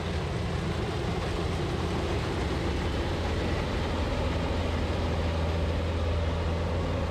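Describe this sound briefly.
Kubota rice combine harvester running under load as it cuts and threshes rice: a steady, loud, low engine drone without a break.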